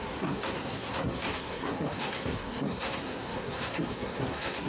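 Irregular knocks and clunks from long loaded shafts and tape cores being handled at a tape cutting machine, roughly one to two a second. A steady machine hum runs underneath.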